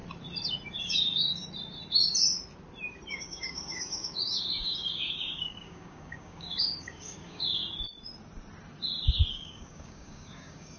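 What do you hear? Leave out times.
Small birds chirping and twittering in quick bursts of short calls, over a low steady background hum.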